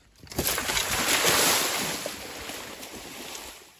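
An alligator plunging off the bank into a pond with a sudden splash about half a second in, followed by a rush of churning water that dies away over the next few seconds.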